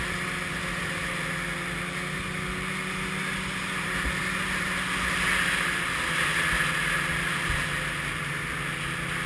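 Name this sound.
snowmobile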